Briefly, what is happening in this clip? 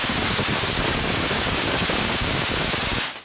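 Godzilla firework fountain going off.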